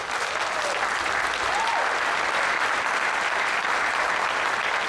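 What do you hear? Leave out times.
Large seated audience applauding.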